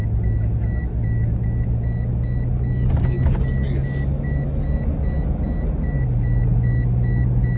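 Car engine and road rumble heard from inside a moving taxi's cabin, a steady low hum that steps up slightly in pitch about two-thirds of the way through. A faint high beep repeats about three times a second throughout.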